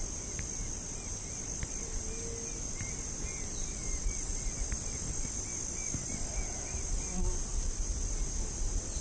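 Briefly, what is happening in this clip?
Insects singing: a steady, high-pitched chorus.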